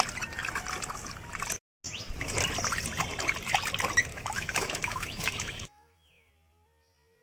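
Water splashing and sloshing in a stainless steel bowl as a hand rubs and turns cut pieces of carp to wash them, with small wet knocks of fish against the metal. A louder splash comes about two seconds in, and the washing sounds stop abruptly about three quarters of the way through.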